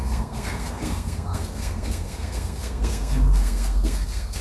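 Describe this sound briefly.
Sneakered feet landing again and again on a tiled floor during jumping jacks: repeated thumps and scuffs in a steady rhythm.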